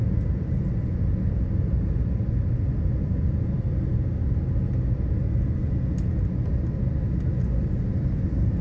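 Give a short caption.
Boeing 787-9 passenger cabin noise on final approach: a steady low rumble of the engines and airflow, with a faint steady high whine running through it.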